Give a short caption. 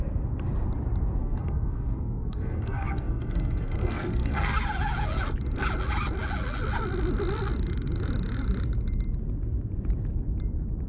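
Spinning reel's drag buzzing in two long runs as a big sturgeon pulls line off against it, between stretches of reeling clicks and rough rod-handling rumble.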